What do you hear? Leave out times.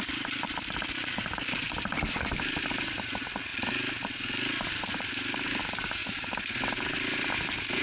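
Yamaha TT-R125 dirt bike's single-cylinder four-stroke engine running on a trail ride, its pitch rising and falling with the throttle, with frequent knocks and rattles as the bike rides over rough ground.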